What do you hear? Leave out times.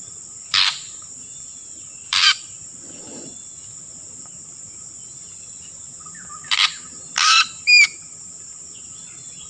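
Steady high drone of insects with faint, repeated bird chirps in the background.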